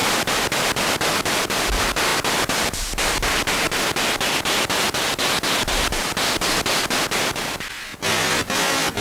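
Spirit box (radio-sweep ghost box) hissing static, chopped evenly several times a second as it scans through stations. Near the end a brief scrap of a voice breaks through the static, which the investigators take for a spirit's answer, 'died'.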